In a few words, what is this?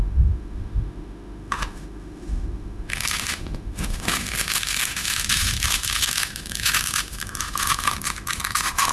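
plastic wrapping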